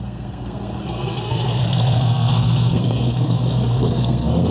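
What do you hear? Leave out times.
6.4-litre 392 HEMI V8 engines driving at low speed, heard from inside the car.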